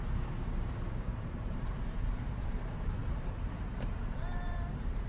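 Steady road and wind noise from a moving car with its window rolled down, heaviest in the low end. A short high tone is heard about four and a half seconds in.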